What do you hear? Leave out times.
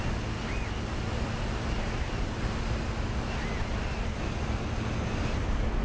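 Radio-control model airplane in flight, heard from a camera riding on it: a steady rush of wind over the microphone with the hum of the motor and propeller running underneath at a near-constant pitch.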